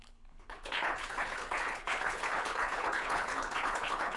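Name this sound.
applause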